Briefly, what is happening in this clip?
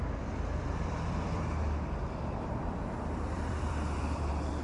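Busy city street ambience: steady road traffic with a low engine hum, and vehicles passing by now and then.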